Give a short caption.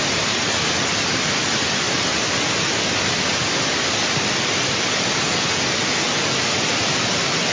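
Steady, even rushing noise that neither swells nor breaks.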